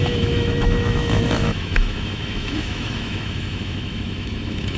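Motorcycle engines and low wind rumble on a rider's helmet camera during a slow group ride. A steady held tone sounds for under two seconds early on, and the sound cuts off abruptly near the end.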